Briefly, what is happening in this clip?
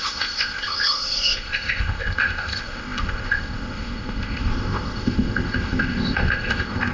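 A motor vehicle running.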